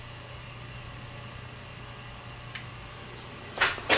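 A quiet, steady low hum with faint hiss from the projectors running, with the old Sony CRT projector on. Near the end there is a short burst of noise as the Insignia pico projector is switched on.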